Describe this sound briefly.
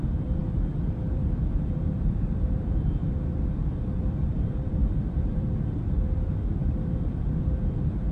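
Steady airliner cabin noise: the low, even drone of engines and airflow through the fuselage, with a faint steady tone running through it.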